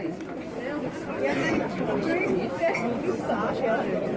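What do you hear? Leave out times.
Overlapping chatter of many people talking at once in a crowded room, with no single voice standing out.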